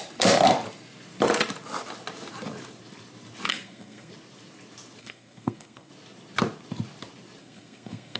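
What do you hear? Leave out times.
Kitchen handling noises: irregular knocks, clicks and clatter of dishes, utensils and containers being moved about at the counter.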